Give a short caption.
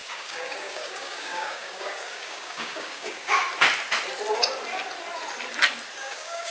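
Close-miked eating sounds: chewing and mouth noises.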